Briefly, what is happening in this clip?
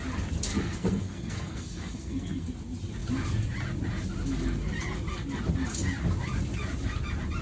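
Inside a 2013 Daewoo BS106 NGV city bus under way: the rear compressed-natural-gas engine runs with a steady low rumble under road and tyre noise.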